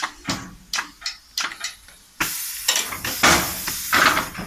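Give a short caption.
Urban AKS 1200 double-head PVC profile welding machine working its pneumatics: a run of clicks and clunks from the switches, clamps and heads moving.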